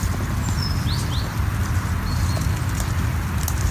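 Wild garlic leaves being plucked by hand among woodland ground plants: faint rustling and soft snaps over a low steady rumble, with a couple of short high bird chirps about a second in.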